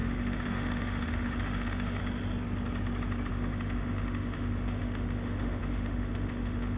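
Steady low mechanical hum with a constant droning tone, unchanging throughout.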